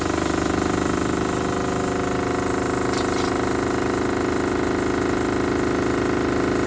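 SEAFLO 12-volt diaphragm water pump running steadily under demand, giving a humming drone, while water runs from the faucet into a plastic bottle.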